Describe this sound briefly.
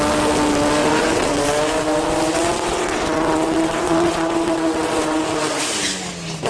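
Drag-race Toyota Starlet engines held at high, steady revs during smoky burnouts, tyres spinning on the pavement.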